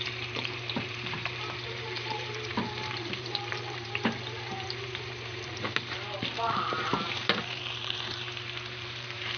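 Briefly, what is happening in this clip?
Garlic and diced onion sizzling in oil in a metal pan, stirred with a wooden spatula that scrapes and knocks against the pan, giving frequent clicks over the steady sizzle.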